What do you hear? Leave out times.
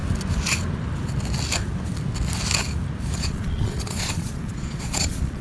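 Screwdriver blade scraping and crunching into dry, stony soil and digging out weed roots and grass.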